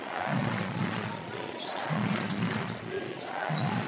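Basketball arena during live play: a crowd's voices swelling and falling about every second and a half, with a basketball being dribbled on the hardwood court.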